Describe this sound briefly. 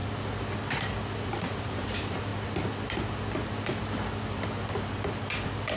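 Wire whisk clicking and tapping against the side of a bowl as a thick batter is whisked by hand.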